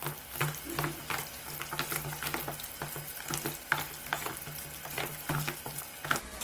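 Ground chicken filling being stirred and kneaded by hand in a stainless steel bowl: soft, irregular wet squelches and clicks, with a short hiss near the end.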